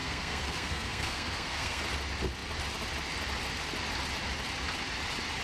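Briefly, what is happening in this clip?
Boeing 747-8 cabin noise during the landing rollout: a steady rush of engines and airflow over a low rumble from the runway.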